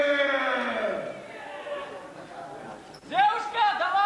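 A voice calling out in long, drawn-out shouts without clear words. One long call falls in pitch through the first second, then two rising-and-falling calls come near the end.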